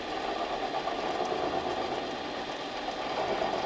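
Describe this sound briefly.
Harbor Freight mini lathe running steadily, its spinning metal shaft being turned by the cutting tool taking a light cut of a couple thousandths.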